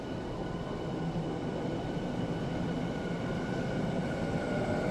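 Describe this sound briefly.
Tokyu 5050 series electric train pulling away: its Hitachi VVVF inverter and traction motors whine, with a lower tone rising steadily in pitch as the train gathers speed. The rumble of wheels and motors grows louder as the cars pass close by.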